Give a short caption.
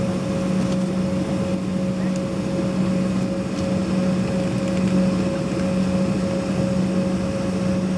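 Steady drone of a jet airliner's engines at idle heard inside the cabin while taxiing and holding for takeoff, with a constant low hum and a fainter higher hum over it.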